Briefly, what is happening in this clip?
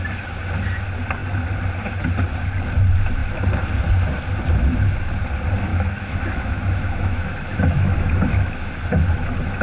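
Sailboat under sail, heeled and moving fast: a steady rush of water along the hull and spray from the bow wave, with a low rumble of wind on the microphone. A few sharp thumps stand out.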